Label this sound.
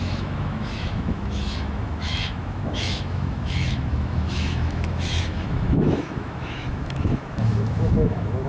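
bird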